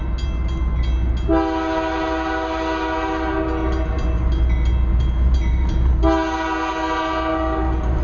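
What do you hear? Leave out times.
Canadian Pacific GE AC4400CW diesel locomotive approaching with a steady low rumble and sounding its chord horn in a series of long blasts.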